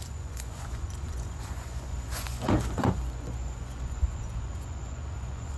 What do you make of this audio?
Sound effects > Vehicles
car open & closed
door, slamming, vehicle